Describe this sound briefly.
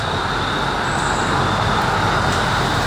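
Insects chirring steadily.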